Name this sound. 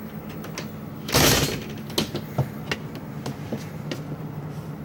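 door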